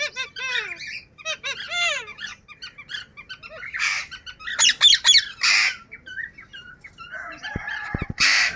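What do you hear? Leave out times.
Indian ringneck parakeet calling.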